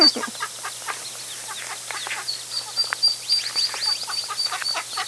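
Ducklings peeping: many short, high calls, each falling in pitch, running on without a break. A louder, lower call with a falling pitch comes right at the start.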